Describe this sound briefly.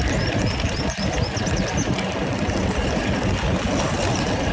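Steady rumbling noise of a bicycle ride: wind on the microphone and tyres rolling over paving blocks.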